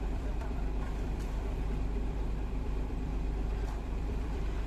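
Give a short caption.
A concrete mixer truck's diesel engine running steadily close by, with shovels and rakes scraping and clinking in wet concrete.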